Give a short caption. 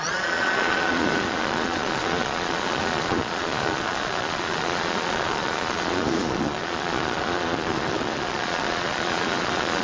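Bixler 3 RC glider's electric motor and propeller heard from on board.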